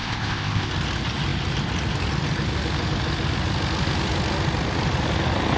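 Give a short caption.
Wittman Buttercup light airplane's piston engine and propeller running at taxi power, a steady low hum that grows gradually louder.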